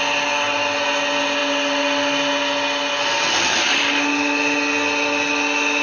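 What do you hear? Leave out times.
Sanyo electric jet pump running steadily with a constant motor whine. It is being run with the stop valve closed to pressurise it and find a leak.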